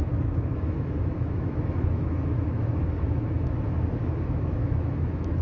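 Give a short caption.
Steady low rumble of a car cruising at highway speed, heard from inside the cabin.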